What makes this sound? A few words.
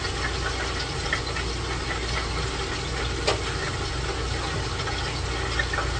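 deep fryer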